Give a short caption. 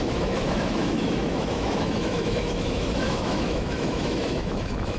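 Freight train of covered hopper cars rolling past close by: a steady, loud rumble of steel wheels on the rails.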